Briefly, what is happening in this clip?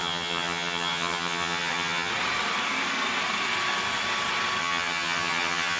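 A food processor motor spins its S blade through frozen cherries to make sorbet.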